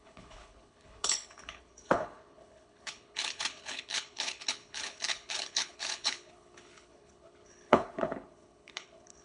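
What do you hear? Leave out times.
Hand-twisted pepper and salt grinders cranked over a bowl of vegetables.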